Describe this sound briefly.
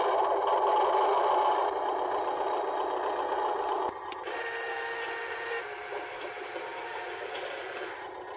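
Huina 1573 radio-controlled dump truck running.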